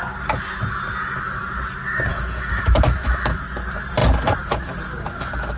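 Birds cawing in the background, with sharp knocks and clicks of work on the steering column's plastic covers, the two loudest about two and a half and four seconds in.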